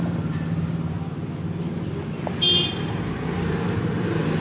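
Steady low background hum, with one brief high-pitched beep a little over halfway through.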